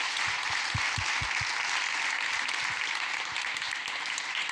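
Audience applauding: a steady patter of many hands clapping, with a few louder single claps standing out in the second half.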